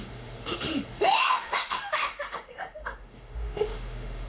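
Girls laughing: a loud burst of quick, rapid laughter starts about a second in and trails off over the next two seconds, with smaller giggles around it.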